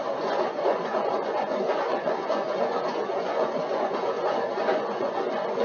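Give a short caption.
Stationary cycle ergometer running steadily as it is pedalled against a 150-watt load.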